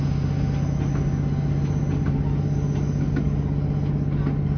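Steady running noise heard inside a moving diesel passenger train: an even, low engine drone with faint rattles and ticks from the carriage.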